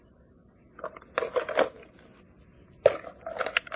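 Brief rustling and handling noises at a wooden lectern, papers and a Bible being looked through. There is a cluster of short sharp sounds about a second in and another from about three seconds on, with near silence between.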